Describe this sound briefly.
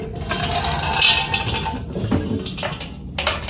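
Pressed-metal concrete mixer drum being tilted back by its handle: metal rattling and scraping in two spells.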